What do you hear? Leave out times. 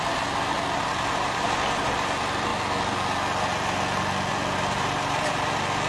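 Steady workshop background noise throughout.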